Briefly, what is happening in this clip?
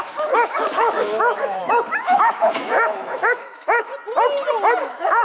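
Seven-month-old German shepherd pup barking and whining almost without pause, a rapid run of short, high, pitch-bending calls, as it strains on the leash toward a bite sleeve in drive.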